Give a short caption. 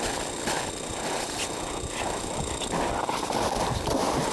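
Indistinct, muffled voices mixed with rustling and handling noise, broken by a few sharp clicks.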